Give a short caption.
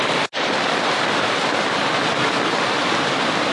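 Steady rain falling, heard in a few short clips joined by abrupt cuts.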